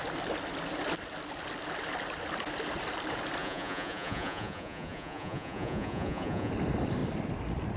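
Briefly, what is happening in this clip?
Motorboat under way on open water.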